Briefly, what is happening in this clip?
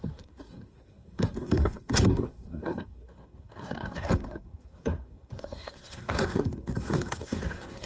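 Paper inserts and cardboard box packaging being handled and leafed through: rustling and crinkling in several bursts with short pauses between them.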